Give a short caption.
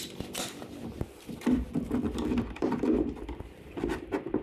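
Irregular knocks, clicks and rustling as bar clamps and a clamped wooden surfboard blank are handled on sawhorses.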